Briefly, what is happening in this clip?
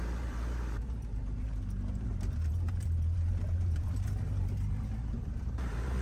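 Land Rover Defender 90 Td5's five-cylinder turbodiesel engine running as it drives along a dirt track, with a low steady engine note. The engine sound changes abruptly several times as different shots are cut together.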